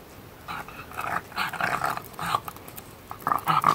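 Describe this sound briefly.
A small dog on a leash making short vocal sounds in two clusters.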